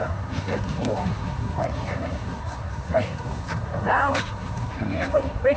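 A dog barking repeatedly in short, high calls that rise and fall in pitch, the loudest burst of barks about three and a half seconds in.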